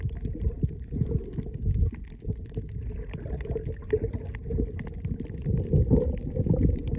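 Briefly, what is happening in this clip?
Muffled underwater sound of water moving around a camera held below the surface: a low, steady rumble with irregular swells and gurgling.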